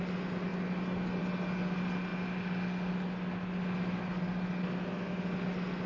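NASA crawler-transporter running: a steady low hum with an even hiss over it.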